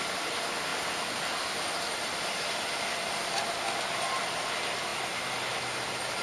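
Steady hissing run of an HO-scale model locomotive carrying the camera along the track, its motor and wheels on the rails heard close up, with one small click about three seconds in.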